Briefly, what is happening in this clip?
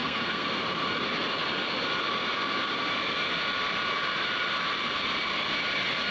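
B-52 Stratofortress's eight TF33 turbofan engines running at taxi power.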